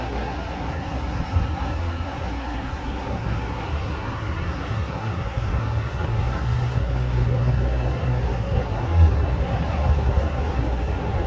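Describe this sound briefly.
A 2016 Toyota Aqua hybrid running with the hood open: a steady low hum with faint steady whining tones above it, while both its engine and hybrid-system water pumps circulate freshly changed coolant.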